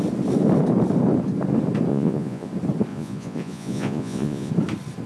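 Wind buffeting the phone's microphone on an open sportfishing boat, a loud uneven rumble that swells and dips, with boat and sea noise beneath and a few faint clicks.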